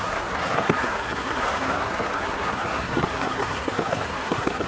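Steady rushing noise of wind and a moving vehicle, with scattered faint ticks and taps through it.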